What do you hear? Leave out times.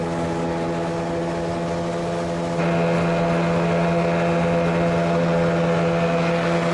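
Engine running at a steady speed, with a steady multi-toned hum.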